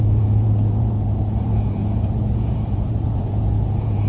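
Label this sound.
hum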